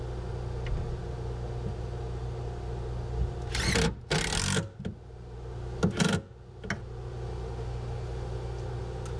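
Cordless drill/driver driving a screw into a small wooden L-bracket in three short bursts, about three and a half to six seconds in, over a steady low hum.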